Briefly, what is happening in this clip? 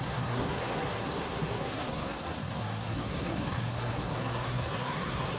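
Ford 3400 tractor's three-cylinder engine running steadily shortly after start-up, with the oil pressure up near 68 psi.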